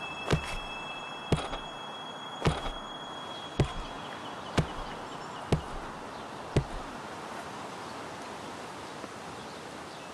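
A heavy pipe wrench clubbing a person, seven blunt blows about a second apart, stopping about six and a half seconds in.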